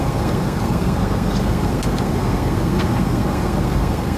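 Steady low hum of a parked car idling with its air conditioning on, heard inside the cabin, with a few faint clicks of someone chewing a protein bar.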